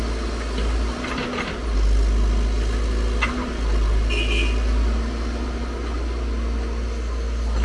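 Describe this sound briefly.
Diesel engine of a Hyundai R170W wheeled excavator running under load, with repeated metallic clanks and knocks as its bucket scrapes into soil and stones and swings back to dump into the truck.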